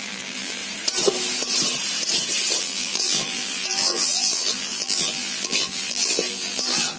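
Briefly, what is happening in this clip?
Long metal spatula scraping and knocking against a metal karahi as taro leaves and prawns are stir-fried, over a steady sizzle.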